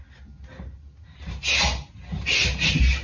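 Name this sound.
exhalation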